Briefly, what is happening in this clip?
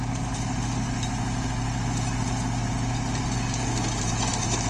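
Deutz-Fahr Agrolux 80 tractor's four-cylinder diesel running steadily under PTO load, driving a Maschio Terminator 180 shredder that chops crop stalks.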